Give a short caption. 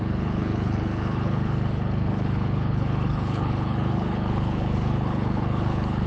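Small engine of the bowfishing boat's onboard generator running steadily at a constant speed.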